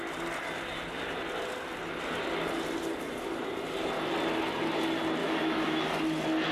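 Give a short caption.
Airbus A400M's four turboprop engines and eight-bladed propellers droning in a low flypast, with four Extra 300 aerobatic planes in close formation. A steady deep propeller hum over a rushing noise grows steadily louder as the formation approaches.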